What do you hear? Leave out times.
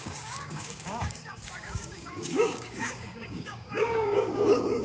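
Dogs whining and barking now and then.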